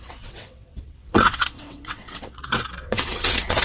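Small craft supplies being handled and picked up: light clicks and rustling, with a sharper rustle about one and a half seconds in and a cluster of them near the end.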